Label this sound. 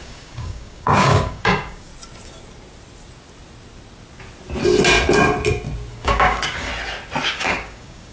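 kitchen knife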